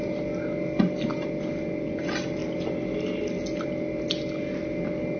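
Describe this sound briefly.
Eating by hand from a steel plate: fingers squishing and mixing rice, with chewing through a full mouth. A few short sharp clicks come at intervals.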